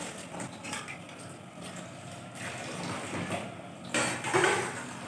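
Tap water running into a stainless-steel sink while dishes are washed by hand, with steel dishes and a pot lid clattering, loudest a little past three and a half seconds in.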